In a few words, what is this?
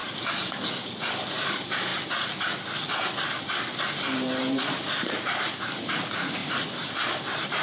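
yarn winding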